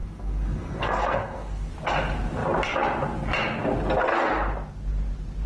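Nunchaku being swung: five sharp swishing strikes in quick succession, each dying away quickly, over a low steady hum.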